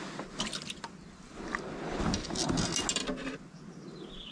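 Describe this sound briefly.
Handling noise from baiting a hook and setting a bamboo pole rod from a wooden boat: rustling with a few sharp clicks.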